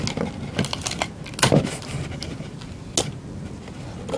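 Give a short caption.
Sticky tape being pulled off the roll and torn, with cereal-box cardboard rustling and tapping as the pieces are handled and taped together.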